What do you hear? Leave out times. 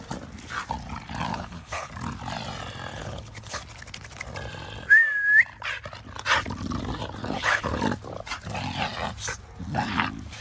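Two American pocket bullies play-wrestling, with grunts, snorts and growls coming in irregular bursts.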